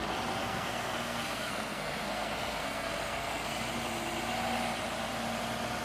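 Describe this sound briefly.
Caterpillar motor grader's diesel engine running steadily under work as the grader spreads and levels gravel road base.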